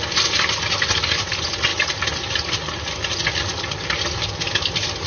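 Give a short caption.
Eggs frying in a wok of hot oil, sizzling with a dense, steady crackle of spattering pops. The oil is hot enough to puff and crisp the fried eggs.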